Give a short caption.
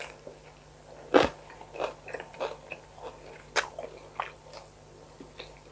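A person chewing and biting food close to the microphone, mukbang-style: faint, irregular clicks and crunches of eating.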